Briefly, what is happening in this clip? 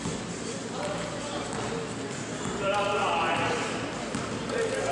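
Basketball being dribbled on a hardwood gym floor during a game, with players shouting and short high squeaks, all echoing in a large hall.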